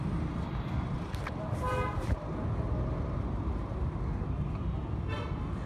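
Busy street traffic noise, with two short vehicle-horn toots, one about one and a half seconds in and one near the end.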